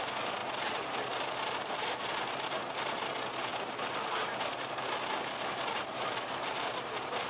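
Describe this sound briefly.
Cummins ISL8.9 8.9-litre diesel engine of an Alexander Dennis Enviro500 double-decker bus running with the bus under way, heard inside the cabin as a steady drone mixed with road and running noise.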